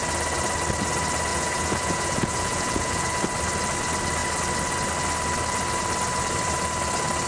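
Helicopter noise heard from aboard: a steady drone from the rotor and engine, with a constant high whine running through it.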